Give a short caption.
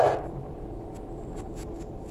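Pencil scratching on paper in short, quick strokes as fur is drawn: a run of faint, uneven scratches, a few of them louder than the rest.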